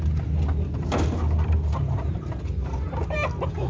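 Chickens clucking inside a slatted wooden coop, with a wavering call about three and a half seconds in, and a single sharp knock about a second in.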